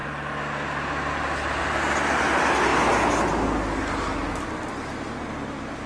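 A steady low engine hum runs throughout. Over it, the noise of a passing vehicle swells to a peak about two and a half seconds in and then fades away.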